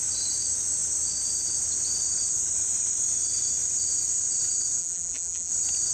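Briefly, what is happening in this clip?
Night insect chorus of crickets and katydids.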